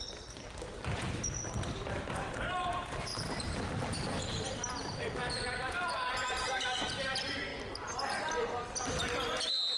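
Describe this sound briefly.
Basketball game in a large gym: the ball bouncing on the hardwood court in repeated knocks, with voices of players and spectators calling out throughout and a few brief high squeaks.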